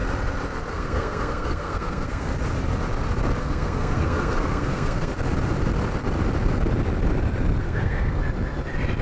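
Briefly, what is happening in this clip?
BMW adventure motorcycle running at riding speed, with steady wind and road noise on the rider's microphone.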